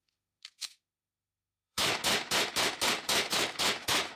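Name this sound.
pistol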